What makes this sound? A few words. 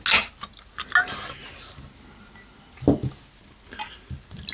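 drink can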